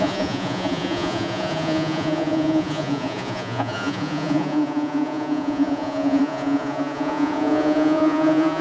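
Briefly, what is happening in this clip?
Ferrari F40's twin-turbo V8 engine under hard acceleration, heard from inside the cabin. Its pitch climbs and drops back several times as the car goes up through the gears and lifts for bends.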